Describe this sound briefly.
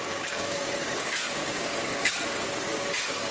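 Anyang D70 skew rolling mill running, a loud steady industrial din as it rolls a red-hot steel bar into balls.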